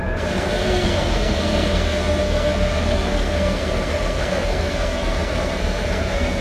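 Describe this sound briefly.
Foley Belsaw circular sawmill with a 52-inch blade, belt-driven by a Ford 4000 diesel tractor running steadily under load.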